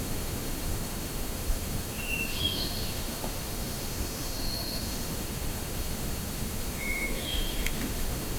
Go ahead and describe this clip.
Recording on a trail at Mont-Belair , Quebec, Canada. Slight wind in the leaves, a thrush and other small birds can be heard, as well as a curious mosquito who got near the mics at the end of the recording. // recorded with zoom H4N
field-recording, mosquitos, nature, woods